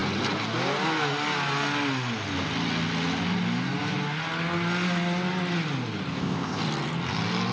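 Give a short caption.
Several four-cylinder compact-car engines revving hard, their pitch repeatedly rising and falling and overlapping, as demolition derby cars accelerate, reverse and ram one another.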